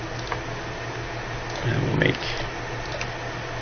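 Computer mouse buttons clicking: a handful of short, sharp clicks spaced irregularly, over a steady low hum.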